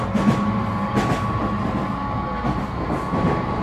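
HO scale model steam passenger train running past on layout track: wheels clicking over the rail joints, with a steady high hum running underneath.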